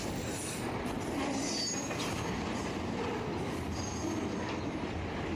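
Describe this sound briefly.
Double-stack container train passing at close range: a steady rumble and clatter of wheels on the rails, with scattered brief high-pitched wheel squeals.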